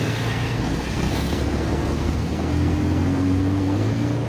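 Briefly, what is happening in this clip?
Motorcycle engine running steadily while riding along a forest road, with a low steady hum.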